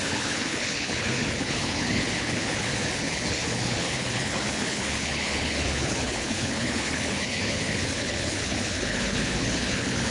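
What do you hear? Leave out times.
Traffic on wet city streets: a steady hiss of tyres on wet road with car engines passing, their rumble swelling a few times.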